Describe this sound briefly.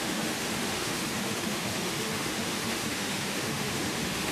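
Shallow stream running over rocks, a steady rush of water.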